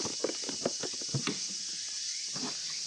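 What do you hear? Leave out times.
A steady, high-pitched drone of insects, with scattered light knocks and clicks from a knife cutting a lemon on a wooden cutting board.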